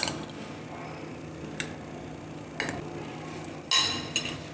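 Spoon clinking against a serving bowl and glasses while mango pieces are spooned onto the drinks: a few light clicks spread apart, then a louder ringing clink about three and a half seconds in.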